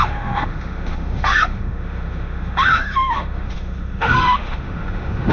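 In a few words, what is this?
goose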